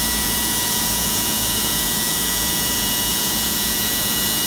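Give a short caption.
Gantry CNC milling machine cutting an aluminum frame: a steady high whine of several tones from the running spindle over a constant rushing noise of cutting and coolant.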